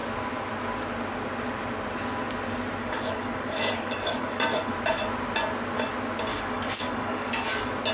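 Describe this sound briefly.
Chopsticks scraping and tapping against a metal frying pan as stir-fried pork and onions are pushed out into a bowl.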